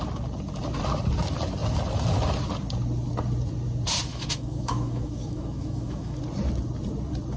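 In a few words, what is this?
aluminium foil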